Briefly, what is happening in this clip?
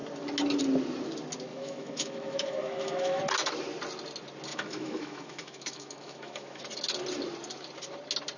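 Hand work on a van's front end: scattered sharp clicks and knocks of plastic and metal parts and tools being handled and fitted, with several short, low warbling sounds mixed in.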